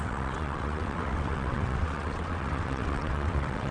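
Steady outdoor background noise: an even rush with a low rumble underneath, with no distinct event.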